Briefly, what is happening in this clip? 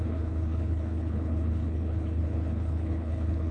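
Loud, steady mechanical drone from background machinery, carrying several fixed tones.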